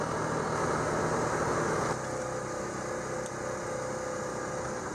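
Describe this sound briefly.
John Deere tractor engine running steadily under way, heard from the cab.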